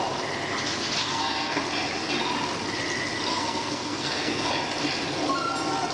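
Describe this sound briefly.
Water poured in a steady stream from galvanised metal buckets into other metal buckets, splashing continuously. Scattered short high notes sound over it.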